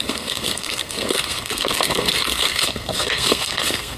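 Packaging crinkling and rustling in irregular little crackles as tea packets are handled.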